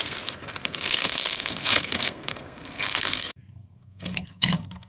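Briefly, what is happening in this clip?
Hands squeezing and stretching slime.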